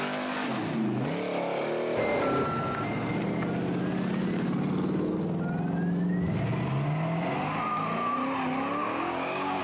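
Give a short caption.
G-body car's engine revving hard, its pitch climbing and falling again and again, with tyre squeal as the car swings sideways across the street.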